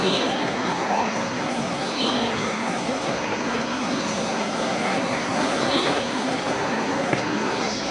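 Steady outdoor insect drone with a few short, high chirps every couple of seconds.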